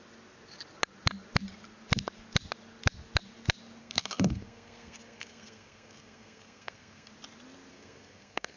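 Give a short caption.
Large fixed-blade knife cutting into a wooden stick to carve a point.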